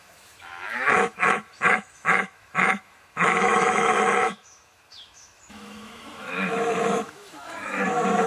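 A man imitates a rutting deer stag's roar through a long calling tube. First comes a run of about five short grunting calls, then a long drawn-out roar, and after a pause two more roars that swell up.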